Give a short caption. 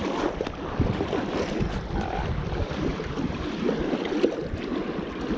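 Small waves and boat wakes lapping and sloshing against a rocky lake shore, with wind buffeting the microphone and a few short, sharp sounds.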